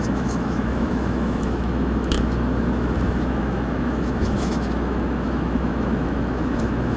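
A few faint plastic clicks and handling sounds as blade fuses are pushed into red inline fuse holders and their snap caps closed, over a steady low hum.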